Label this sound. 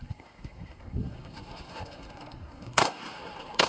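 gunshot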